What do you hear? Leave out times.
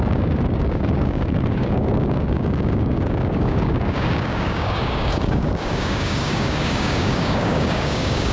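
Loud, steady rush of freefall wind buffeting a helmet-mounted action camera's microphone during a skydive.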